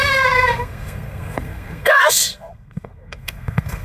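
A boy's voice holding one long cry for about a second, falling slightly in pitch, then a short loud shout about two seconds in. A few faint knocks follow.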